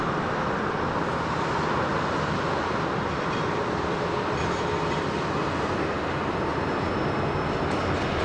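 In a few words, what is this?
jet engine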